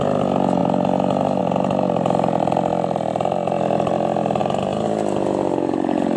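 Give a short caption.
Small two-stroke chainsaw cutting a fallen tree trunk, its engine revving up to full throttle and dropping back several times.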